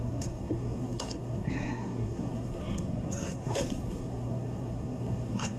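Thick banana oatmeal batter being scooped and dropped into a metal muffin tin: soft wet squishing with a few light clicks against the tin, the loudest about four seconds in.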